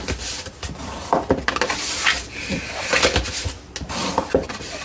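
A scored sheet of paper being folded along its score lines and burnished with a bone folder: a series of short paper crackles and scraping strokes.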